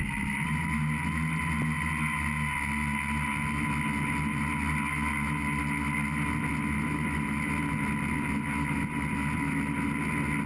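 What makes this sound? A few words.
tricopter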